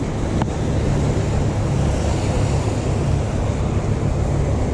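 Wind buffeting the microphone over the steady wash of surf on rocks, with one light click about half a second in.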